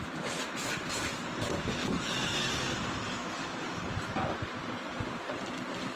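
Plastic wrapping around a kitchen chimney rustling and crinkling, with cardboard packaging being handled, as it is unpacked from its box; a short sharp tap a little over four seconds in.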